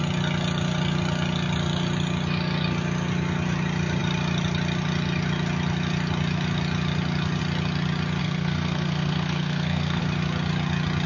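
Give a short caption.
A fishing boat's engine running steadily at a constant speed, a low, even drone with no change in pitch.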